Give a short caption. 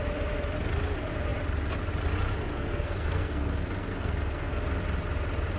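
An engine running steadily, with a strong low drone and a mid-pitched hum that wavers slightly in pitch a few times.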